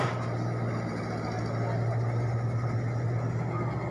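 Komatsu crawler excavator's diesel engine running as it works, a steady low drone, with a brief knock just after the start.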